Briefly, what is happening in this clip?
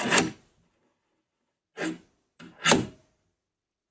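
Steel parts of a wood lathe's tailstock being handled and slid into the quill.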